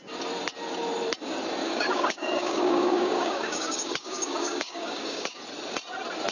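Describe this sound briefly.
Hammer striking a steel punch against a sheet of metal resting on a small anvil block.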